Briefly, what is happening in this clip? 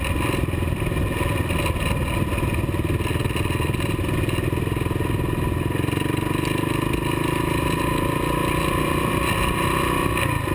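Kawasaki KLR dual-sport motorcycle's single-cylinder engine running steadily at road speed on gravel, heard from the bike itself with wind noise over the microphone.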